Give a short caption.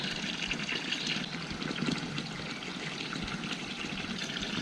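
Small brook trickling steadily over stones.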